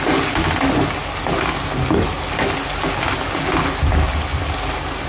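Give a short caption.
Chopped tomatoes, green peppers and onion sizzling in oil in a nonstick pot.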